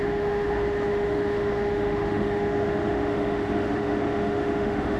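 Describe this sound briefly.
Mobile scrap baler with a crane grapple, its engine and hydraulic pump running steadily: an even drone with a constant whine, no knocks or crashes.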